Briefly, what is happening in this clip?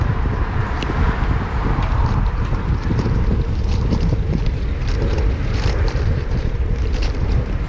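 Wind buffeting a bicycle-mounted GoPro Hero8's microphone while riding, a steady low rumble, with scattered light clicks and rattles.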